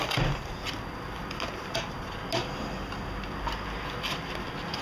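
A product box and its packaging being handled and opened: a handful of sharp clicks and taps, the loudest about half a second in, with two more around two and two and a half seconds in.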